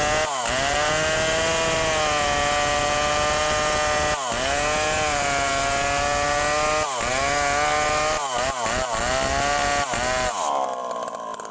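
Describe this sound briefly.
Two-stroke petrol chainsaw cutting through a rubber-wood log.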